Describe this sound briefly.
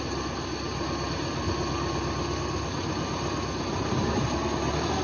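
T-40 tractor's air-cooled diesel engine running steadily, with an even, fast firing beat.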